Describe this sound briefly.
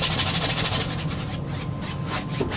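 Stiff bristle brush scrubbing thinned raw umber oil paint across a large stretched cotton canvas.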